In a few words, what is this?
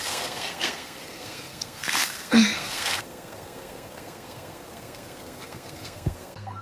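grinding stone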